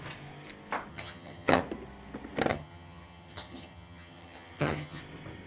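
A few sharp knocks and clicks, the loudest about one and a half and two and a half seconds in and another about four and a half seconds in, over a steady low hum.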